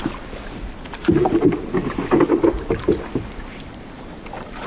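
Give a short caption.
Small sounds in a rowboat: water lapping against the hull in irregular splashes.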